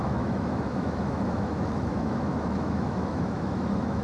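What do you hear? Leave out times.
Level crossing's old electric warning bells ringing continuously while the barriers are down.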